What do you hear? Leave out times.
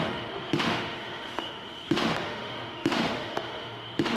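Lidu 'Big Eight' 25-shot 1.3G fireworks cake firing.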